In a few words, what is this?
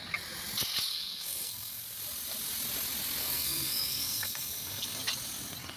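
hiss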